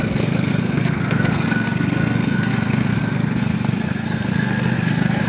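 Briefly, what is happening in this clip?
Small motorcycle engine running steadily while being ridden along a rough dirt trail, heard from the bike itself, with a faint held whine above the engine note.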